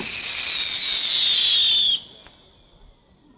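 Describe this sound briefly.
Multi-shot consumer fireworks cake firing.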